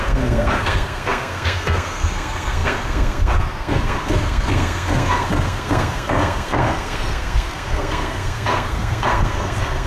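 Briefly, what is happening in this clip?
Computer keyboard keys clicking at an irregular pace, a few strokes at a time, over a steady low background rumble.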